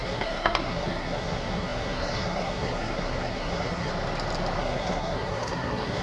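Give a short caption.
A heavy goods vehicle's diesel engine running, heard from inside the cab as a steady rumble, with a few light clicks and rattles.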